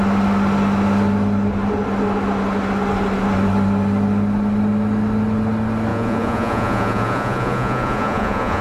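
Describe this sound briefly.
BMW 325i's 2.5-litre straight-six pulling at speed, heard from inside the car with steady road and tyre noise.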